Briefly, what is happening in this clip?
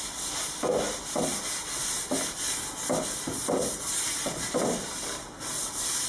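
A paintbrush swished back and forth over a wooden canoe paddle blade, brushing on a finish in repeated scratchy strokes.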